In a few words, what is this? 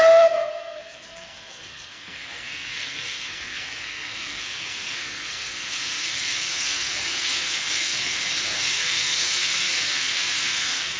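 steam train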